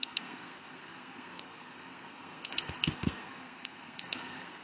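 Computer mouse and keyboard clicking: about a dozen sharp, irregularly spaced clicks, with a quick flurry and a few dull knocks about three seconds in.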